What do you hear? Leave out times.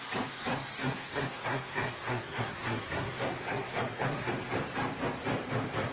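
Coal Tank steam tank locomotive.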